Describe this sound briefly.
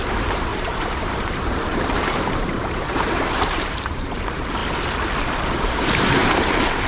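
Choppy river water washing and splashing against a rocky shoreline in irregular surges, with wind buffeting the microphone.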